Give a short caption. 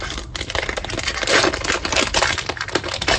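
Foil wrapper of a Pokémon trading card booster pack being torn open and crinkled.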